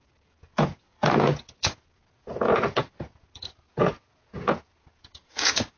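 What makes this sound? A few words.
lighter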